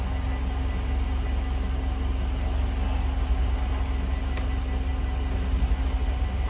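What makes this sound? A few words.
car engine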